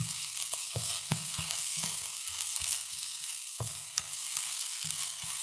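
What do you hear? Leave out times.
Onions and tomato paste sizzling in oil in a frying pan while being stirred, the utensil knocking and scraping against the pan at irregular moments.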